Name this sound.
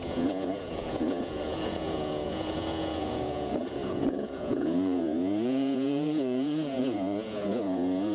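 motorcycle engine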